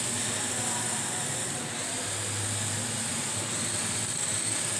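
Small electric motor of a radio-controlled drift car running steadily as it drifts, a high whine over a low hum.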